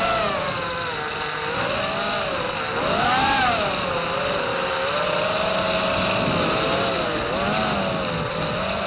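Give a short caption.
FPV racing quadcopter's four Racerstar BR2307S 2500KV brushless motors spinning DalProp Cyclone T5045C five-inch three-blade props, heard from a camera on the quad itself: a loud whine whose pitch swoops up and down with every throttle punch and turn, just after takeoff. A steady high tone runs underneath throughout.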